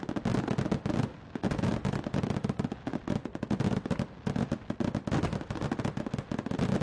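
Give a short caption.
Bruscella Fireworks aerial display.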